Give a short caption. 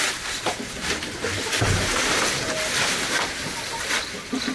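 Dry straw rustling with scattered light clicks and taps as a long metal snake-catching rod pokes and sweeps through it.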